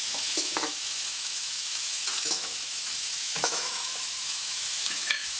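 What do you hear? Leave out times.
Celery, mushrooms and spatchcocked poussins sizzling steadily on the hard-chrome steel plate of a gas plancha.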